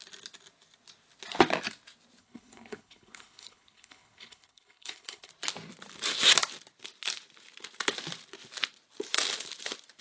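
Plastic shrink-wrap being torn and crinkled as it is peeled off a hardback sketchbook, in irregular bursts, the loudest stretch about five and a half to six and a half seconds in.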